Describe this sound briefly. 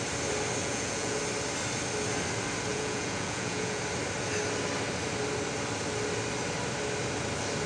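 Crankshaft grinding machine running, its abrasive wheel grinding a crankpin journal to size under flowing coolant.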